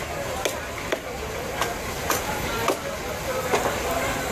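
Seven sharp wooden knocks, roughly one every half second to second, from a wooden stick striking a piece of big ayer catfish down onto an upright fixed cutting blade (boti) to chop through the bone; the knocks stop about three-quarters of the way through.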